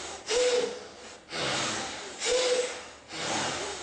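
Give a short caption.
Deep, rhythmic breathing in a breathing exercise.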